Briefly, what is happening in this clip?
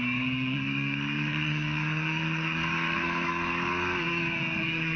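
YCF 125cc four-stroke pit bike engine heard from an onboard camera at racing speed. The revs climb through the gears with a sudden drop at each upshift, and fall away for corners before rising again.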